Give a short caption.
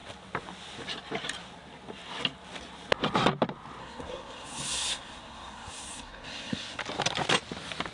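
Intermittent wooden knocks, clatters and rustling as a folding bamboo table and wood-and-canvas camp chairs are set up on rocky ground and dry sticks are handled.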